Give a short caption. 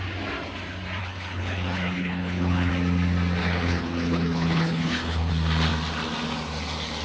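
A military airplane flying low overhead.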